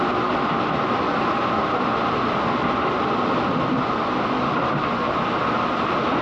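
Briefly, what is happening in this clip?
Tobu Isesaki Line local electric train running, heard from inside the passenger car as it pulls away from a station: a steady rumble of wheels and motors.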